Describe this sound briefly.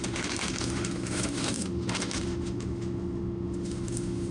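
Plastic bag crinkling and rustling in irregular bursts as a beaded necklace is pulled out of it, over a steady low hum.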